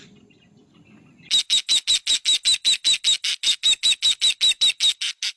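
Osprey calling: a rapid, even series of high-pitched notes, about six a second, starting about one and a half seconds in.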